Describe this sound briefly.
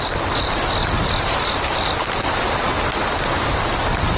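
Steady rain falling.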